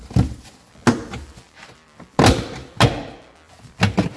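Plastic D-pillar trim panel of a VW Touareg being pried and pulled off by hand: a string of about seven sharp knocks and clacks as the panel comes free of its mounts.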